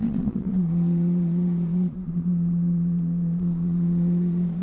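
Fiat Punto GT Turbo's 1.4 turbocharged four-cylinder under way, heard from inside the cabin. The engine note drops in pitch just under a second in, holds steady, and starts to rise again near the end.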